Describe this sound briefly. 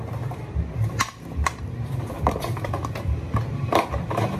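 Clear plastic wrap being peeled off a cardboard headphone box and the box being opened and handled: many crinkles, scrapes and taps, over a steady low hum.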